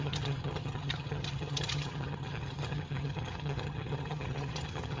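Soft, steady sizzling and crackling of instant noodles cooking in a little water in a saucepan, with faint crinkles from a plastic sauce sachet being squeezed out.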